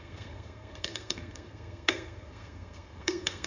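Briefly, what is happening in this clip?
Dental implant ratchet clicking in short, irregular runs as it is swung back and forth, driving an implant into a model jaw.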